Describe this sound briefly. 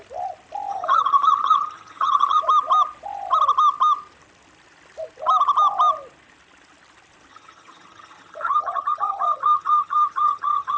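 Zebra dove (local perkutut) calling over and over: each phrase is a dipping note and a quick run of short staccato coos.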